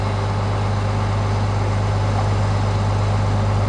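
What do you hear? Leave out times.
Heavy engine running steadily with a loud low drone.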